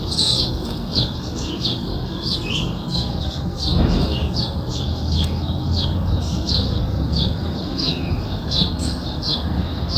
Soundscapes > Urban
NKC morning
This was recorded on a Samsung Galaxy of the sounds of the city and birds in the early morning in West Africa. We can hear a lorry unloading, passing traffic and mostly birds.
Domestic, passing-traffic, city-sounds, birdsong, nature, birds, bird, field-recording, West-Africa, Africa, garden-sounds, African-city-sounds, ambiance